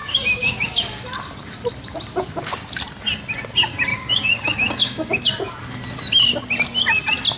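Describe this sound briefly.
Chickens clucking, with many short, high chirping calls. Light clicks come in among them as snail shells are sorted on a stone slab and dropped onto a steel plate.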